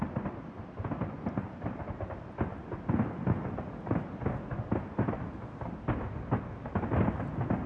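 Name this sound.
fireworks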